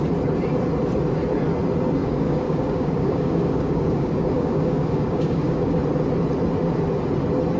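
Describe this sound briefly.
Steady cabin noise inside an Airbus A321-231 in flight on descent: a dense, unchanging low rumble of airflow and engines.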